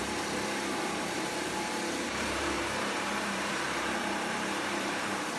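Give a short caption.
Walk-behind floor sander running steadily as it is pushed across parquet wood flooring, sanding the blocks: an even machine hum over a steady hiss.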